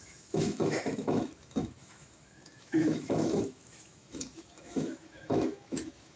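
Wet squelching of hands working a thick red marinade into slices of mussel cracker fish on a plate, in short irregular bursts.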